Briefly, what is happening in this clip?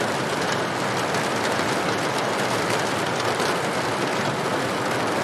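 Steady rain falling on a corrugated tin roof, an even, unbroken patter.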